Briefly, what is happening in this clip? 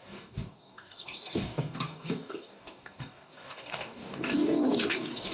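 A toilet flushing.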